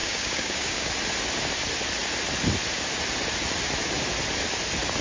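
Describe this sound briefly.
Steady rushing of a mountain waterfall.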